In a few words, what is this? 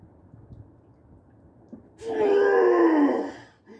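man groaning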